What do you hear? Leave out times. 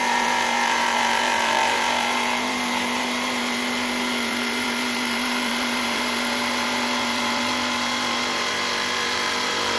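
Makita JV103D 12V max CXT cordless brushless jigsaw cutting through a wooden board.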